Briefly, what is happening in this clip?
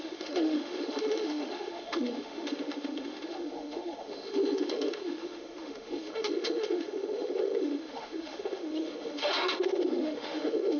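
Domestic pigeons cooing.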